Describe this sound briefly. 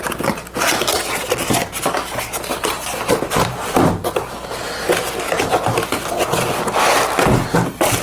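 A cardboard shipping box being opened by hand: irregular scraping, rustling and crinkling of cardboard and packing.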